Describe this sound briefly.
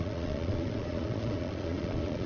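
Kitchen range hood exhaust fan running with a steady whir.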